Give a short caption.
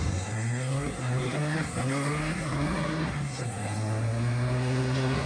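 Two diesel semi-trucks drag racing at full throttle, their engines running hard as they accelerate. The engine note climbs and drops back several times as they change gear.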